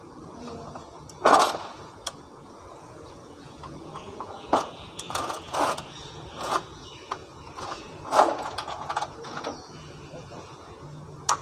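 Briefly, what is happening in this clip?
Small metal parts and hand tools clicking, clinking and rattling against an automatic transmission valve body as it is taken apart: a scattered series of sharp clicks and short rattles.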